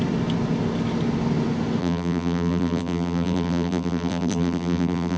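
Steady mechanical hum with one fixed low tone, under a few faint light clicks around the middle as small screws are handled and fitted into a Model A Ford Zenith carburetor body.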